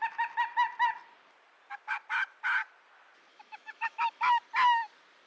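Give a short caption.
A series of loud, pitched animal calls: quick runs of short calls.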